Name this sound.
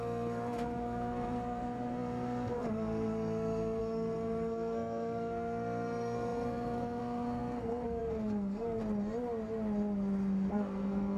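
race car engine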